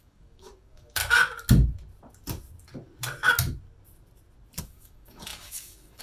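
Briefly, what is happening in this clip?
Sheets of thin printer paper rustling and sliding across a cutting mat as they are handled and lined up, in a string of short, uneven rustles.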